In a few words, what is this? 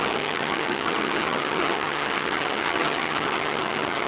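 surf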